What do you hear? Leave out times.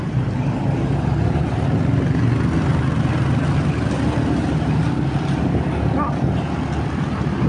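Motorcycle riding in traffic: the steady rumble of the bike's engine and the motorcycles around it, with wind rushing over the microphone.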